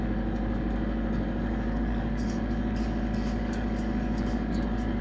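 Motorhome engine running with tyre and road noise, heard from inside the cab while driving at low speed; a steady drone with no change in pitch.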